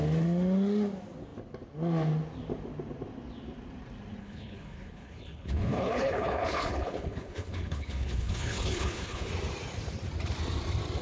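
A Jaguar F-Type's engine accelerating hard, its pitch climbing for about two seconds before it cuts off suddenly, followed by a short rev. About halfway through, another sports car's engine revs up sharply with a rising pitch, then settles into a steady engine rumble.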